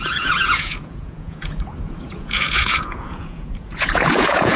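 A hooked trout splashing and thrashing at the water's surface in three short bursts, the last one longer and louder near the end.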